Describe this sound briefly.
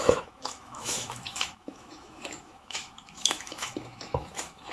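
Close-miked chewing and wet mouth clicks of a person eating rice and chicken curry by hand, with crunching as she bites into raw onion.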